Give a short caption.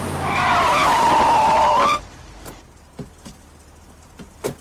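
A car engine getting louder as it speeds in.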